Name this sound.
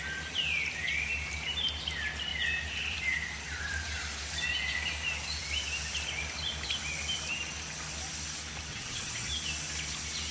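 bird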